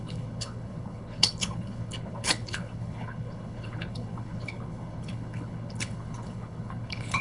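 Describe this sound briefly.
Close-miked eating of gelatinous ox-feet balbacua by hand: scattered wet clicks and smacks from chewing and from fingers working the saucy meat.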